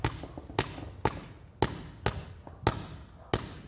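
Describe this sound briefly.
Multi-shot consumer firework cake firing.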